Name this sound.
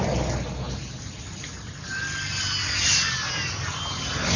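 outdoor ambience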